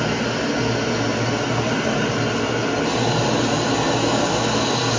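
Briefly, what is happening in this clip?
Steady hum and hiss of running room ventilation.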